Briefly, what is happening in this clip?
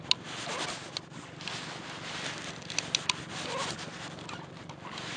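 Close handling noise of hands working a fishing hook and line right at the phone's microphone: rustling and scraping.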